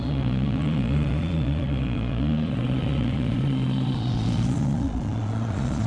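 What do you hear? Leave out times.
Farm tractor's diesel engine running steadily as the tractor drives along a dirt track.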